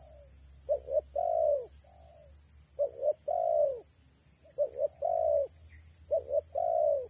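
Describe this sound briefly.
Female spotted dove cooing over and over.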